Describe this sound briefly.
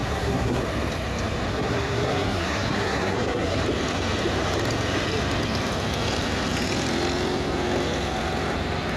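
Diesel engine of an SSP ballast-regulator track-maintenance machine running steadily on the railway line.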